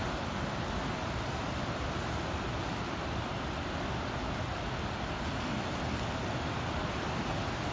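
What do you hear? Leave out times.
Flood water rushing steadily through a dam's open spillway gates and churning in the river below, an even, unbroken rush with no pauses.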